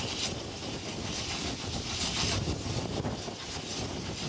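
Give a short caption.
Steady rumble and wind buffeting the microphone from an open goods wagon coupled behind a working steam locomotive.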